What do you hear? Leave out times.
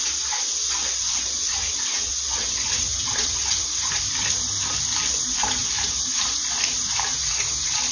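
Kitchen faucet running in a steady stream into a stainless steel sink while a dog laps water straight from the stream.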